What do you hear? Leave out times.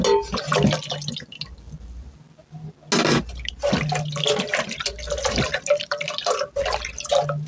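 Hands washing vegetables and a knife in a steel bowl of water: splashing and dripping in bouts, with sharp knocks against the metal bowl.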